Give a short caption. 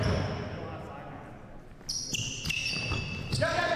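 Basketball game in a gym: players' voices calling out over the ball bouncing on the court floor, echoing in the large hall.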